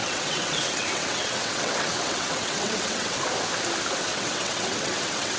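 Steady rush of flowing spring water running over the rocks of a hot-spring pool and its small falls.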